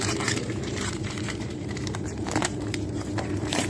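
Clear plastic bags of raw meat crinkling and crackling in irregular bursts as a gloved hand picks them up and handles them, over a steady low hum.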